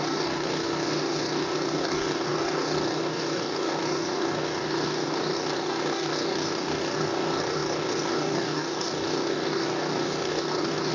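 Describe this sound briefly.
Small gasoline engine of a portable dewatering pump running steadily at full throttle, with the rush of water from its discharge, as it pumps out a swamped boat.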